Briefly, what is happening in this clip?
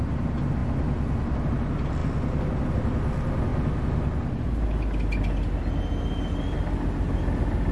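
A houseboat's engine running steadily, heard from inside a cabin as a loud low rumble.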